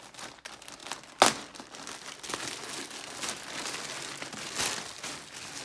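Plastic poly mailer being crinkled and torn open by hand, with an uneven crackling and one sharp tear about one and a half seconds in.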